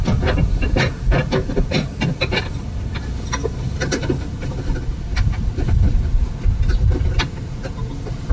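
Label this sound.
hand tools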